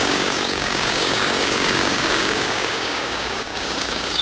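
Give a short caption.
A light propeller plane's engine running loud.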